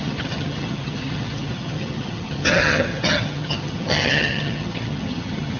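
A woman clearing her throat and coughing, about three short bursts in the middle, over a steady background hiss.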